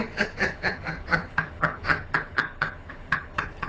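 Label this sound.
laughter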